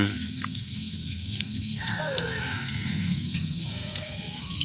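Chicken livers frying in hot oil in a wok: a steady sizzle with faint small pops.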